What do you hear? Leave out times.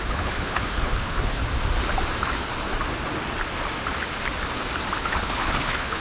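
Shallow water running and splashing over a concrete spillway: a steady rush scattered with small splashes.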